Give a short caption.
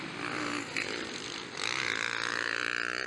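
Motocross bikes passing one after another, engines revving hard and dropping off in repeated surges of rising and falling pitch as the riders take the jumps and turns.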